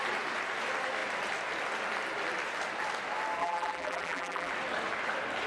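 Large crowd applauding steadily, a dense even clapping.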